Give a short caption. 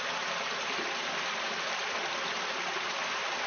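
Water pumped out of the perforated inlet pipe of a homemade fleece roll filter, running steadily onto and through the fleece in an even splash.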